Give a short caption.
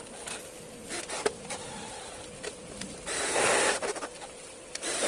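Cordless drill driving self-drilling screws into a light-steel L-profile frame.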